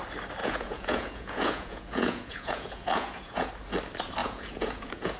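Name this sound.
crunching food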